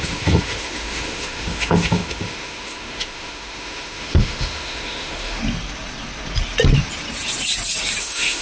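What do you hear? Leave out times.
Whole-wheat dough being kneaded by hand on a wooden counter.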